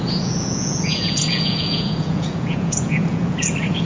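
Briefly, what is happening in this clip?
Small birds chirping: short high chirps throughout.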